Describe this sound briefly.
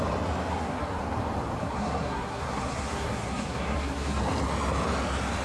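Road traffic passing close by.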